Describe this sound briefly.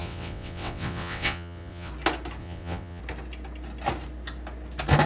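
A disk controller card being handled and pushed into an expansion slot of an IBM 5150 PC: scattered light clicks and scrapes.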